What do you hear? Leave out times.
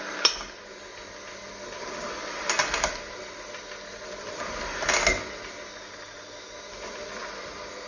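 Electric hand mixer running steadily.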